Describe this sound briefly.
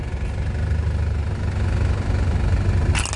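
A car tyre rolling slowly over plastic toys and crushing them: repeated sharp cracks and crunches of plastic breaking and fragments scattering, over the low rumble of the car. The sound comes in several separate takes with abrupt cuts between them.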